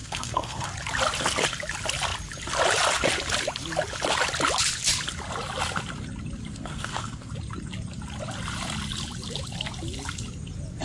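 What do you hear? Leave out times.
Pond water splashing and trickling as something is dipped and pulled up out of it at the bank.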